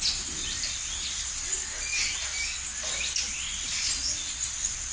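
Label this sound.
insects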